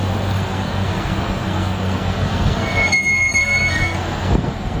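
Track renewal train machinery running with a steady low hum as it moves concrete sleepers. A brief high-pitched squeal about three seconds in lasts about a second.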